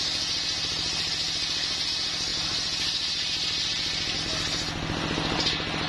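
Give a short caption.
Homemade circular-saw sawmill driven by a single-cylinder diesel engine: the engine runs steadily with a rapid chattering beat while the large blade rips along a coconut-wood log.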